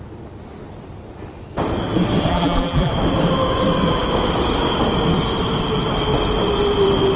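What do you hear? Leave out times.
Prague Metro train pulling into the platform and slowing. Loud rumble with a steady high whine and a lower motor tone falling in pitch as it brakes.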